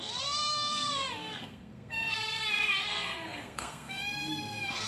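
Cats meowing to beg for food: three long meows one after another, each rising then falling in pitch, with a fourth starting near the end.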